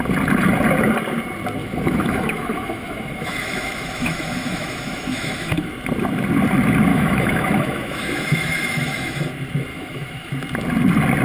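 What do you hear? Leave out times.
Scuba diver breathing through a regulator underwater.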